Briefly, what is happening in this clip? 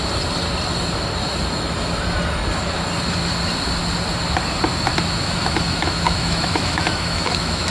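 Pot of curry base cooking on the stove as tamarind water goes in: a steady low rumble throughout.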